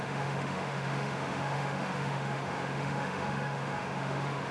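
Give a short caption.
Engine of a 1950 Massey-Ferguson tractor running steadily as the tractor is driven along.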